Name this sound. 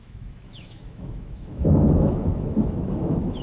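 birds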